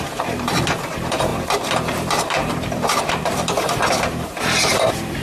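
Light clicks and small metallic rattles from hands working wire connectors inside a gas furnace cabinet, with one sharper click about four and a half seconds in.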